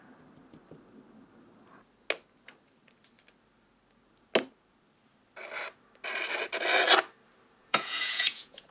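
Metal palette knife scraped across the rim of a stainless steel cake ring, levelling mousse in the mold, in three scraping strokes in the second half, the last two loudest. Two sharp taps come before the scraping.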